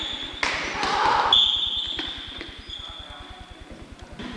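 Gym practice sounds: a basketball bouncing on the hardwood floor, a rush of noise near the start, and a single high steady tone about one and a half seconds in that lasts about a second and a half and fades. A steady low buzz runs underneath.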